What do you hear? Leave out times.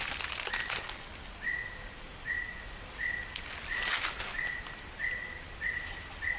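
A small hand digging tool scraping and knocking into soil and dry leaf litter in irregular clicks and scrapes.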